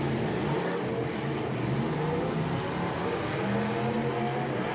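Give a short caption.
Several 1980s-model demolition derby cars' engines revving up and down at once in the arena, over the steady din of a grandstand crowd.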